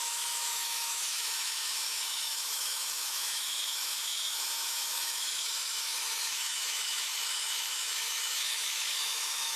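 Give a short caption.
Power drill spinning a small wire brush against a rusty motorcycle exhaust pipe: a steady high scraping whir as the rust is scrubbed off.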